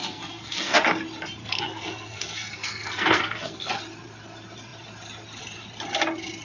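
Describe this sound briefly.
A JCB 3DX backhoe loader's diesel engine running steadily while its backhoe bucket digs into dry, lumpy soil. The bucket and arm give repeated clanks and scraping knocks at irregular intervals.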